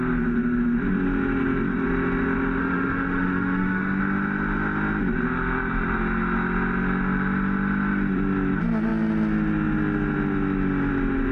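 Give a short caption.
A Triumph Speed Triple RS 1050's three-cylinder engine heard on the move under load. Its pitch rises and falls with the throttle, with several sudden jumps in pitch at gear changes.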